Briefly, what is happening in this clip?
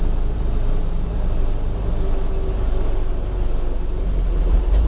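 Semi-truck tractor driving, heard from inside the cab: a steady low rumble of the diesel engine and road noise.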